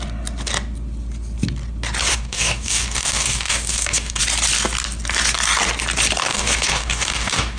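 Crinkling and rustling of a kraft-paper mailer and a small plastic zip bag being handled and opened, with many sharp crackles that grow busier from about two and a half seconds in. It starts abruptly after a moment of dead silence.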